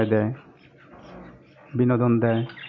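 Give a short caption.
Caged budgerigars chattering and chirping in soft, high twitters.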